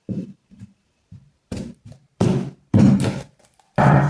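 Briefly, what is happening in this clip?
Osho Zen Tarot cards being shuffled by hand.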